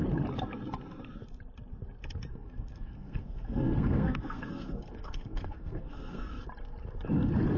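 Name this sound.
underwater bubbles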